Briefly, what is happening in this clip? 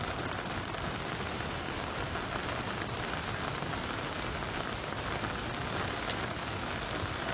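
Steady spring rain falling, a dense, even patter of many drops.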